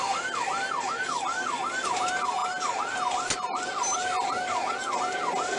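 Police patrol car siren in yelp mode, heard from inside the pursuing cruiser, wailing rapidly up and down about three times a second. A steady tone joins it a little over one and a half seconds in, and there is a single sharp click about three seconds in.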